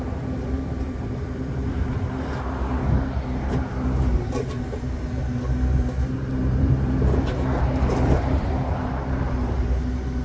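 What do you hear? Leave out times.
The Yanmar three-cylinder diesel of a CFG Industry STE35SR mini excavator running steadily as the machine travels on its rubber tracks and swings.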